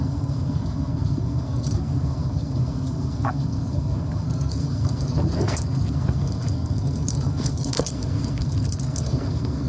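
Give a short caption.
Two-week-old miniature pinscher puppies giving a few short, high squeaks and whimpers.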